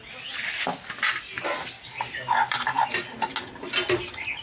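Steel plate clinking and a stone pestle knocking on a flat stone grinding slab (shil-nora) as fried leaves are tipped onto it, a string of sharp knocks and clatters starting about half a second in.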